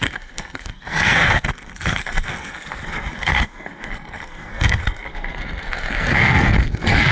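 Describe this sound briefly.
Footsteps and the rustle of clothing and gear as a player moves through woodland undergrowth.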